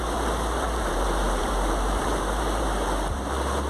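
Fast-flowing river water rushing steadily over rocks, loud and close, with a deep rumble underneath.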